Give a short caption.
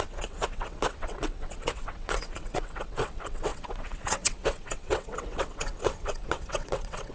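Close-miked chewing of creamy spaghetti, a quick run of wet mouth clicks and smacks. A metal fork scrapes and twirls noodles on the plate.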